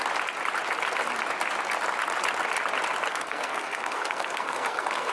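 A crowd of football supporters clapping: dense, continuous applause from many hands.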